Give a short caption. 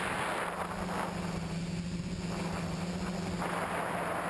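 A tricopter's electric motors and propellers humming steadily, heard from its onboard camera under heavy wind rush on the microphone.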